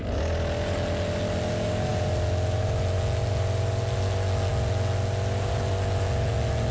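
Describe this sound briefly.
Echo two-stroke string trimmer running at high revs as its line cuts grass, the engine pitch wavering up and down.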